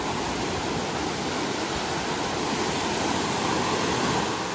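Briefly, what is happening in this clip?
Big Spring's outflow rushing and churning as whitewater over rocks.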